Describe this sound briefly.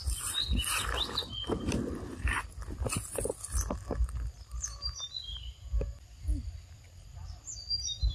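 Forest ambience.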